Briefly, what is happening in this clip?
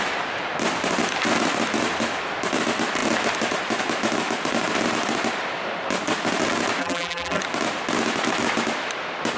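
Aerial fireworks display: shells bursting one after another with booms that trail off.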